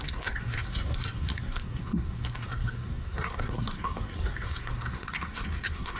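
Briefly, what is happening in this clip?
Raccoon chewing and crunching shelled peanuts off a wooden table, a steady run of small crisp crunches, with a few louder knocks against the wood.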